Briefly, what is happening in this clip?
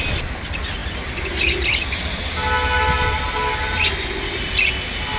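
Budgerigar giving short, scattered chirps.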